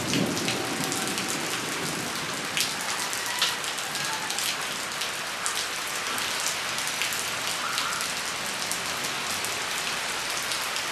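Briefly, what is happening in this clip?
Steady rain falling on a wet concrete rooftop with standing puddles.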